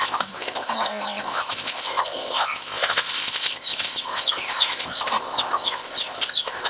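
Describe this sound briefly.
Domestic chickens clucking close by.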